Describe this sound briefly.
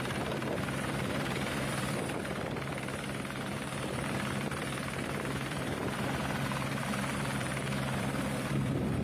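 Helicopter idling on the ground with its main rotor turning.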